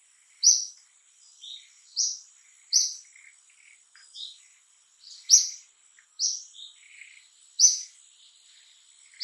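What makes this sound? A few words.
bird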